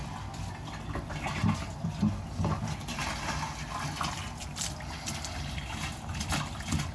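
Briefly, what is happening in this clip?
Garden hose spraying water into a plastic fuel tank through its sump hole, the water splashing and sloshing inside the tank, with a series of short, sharp thumps now and then.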